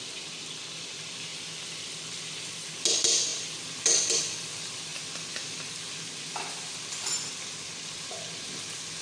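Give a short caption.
Sliced onions sizzling in hot oil in a nonstick pan, being fried to light brown as a spatula stirs them.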